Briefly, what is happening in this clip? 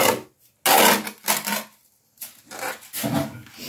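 Trowel scraping through a 4-to-1 sand-and-cement mortar in a plastic tub and spreading it onto a brick wall as parging, in short irregular strokes with brief pauses.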